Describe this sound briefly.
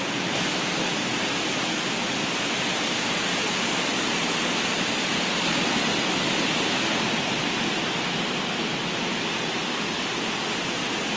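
Steady wash of ocean surf breaking on the beach below, heard from high up as an even rushing noise.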